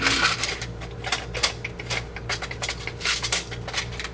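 Irregular clicking and light clattering of small hard parts being handled and sorted by hand, several clicks a second, over a steady low hum.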